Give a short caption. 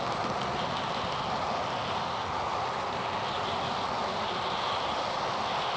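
OO gauge model Class 50 diesel locomotive running along ballasted track past the microphone.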